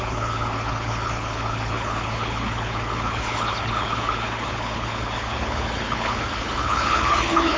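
Red regional electric multiple-unit train approaching along the track, its running noise growing louder over the last second and a half, over a steady low hum. A bird chirps briefly twice.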